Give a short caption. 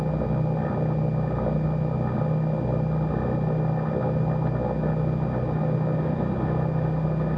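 Cessna 310's twin piston engines and propellers running at low taxi power, heard inside the cabin as a steady drone that wavers slightly.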